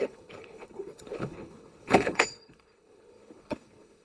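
An old wooden door with a metal hinge and latch being handled and pulled open: a few soft knocks, then a loud clatter about two seconds in, followed by a short, thin metallic ring.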